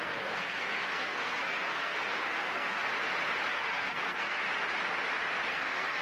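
Live audience applauding steadily.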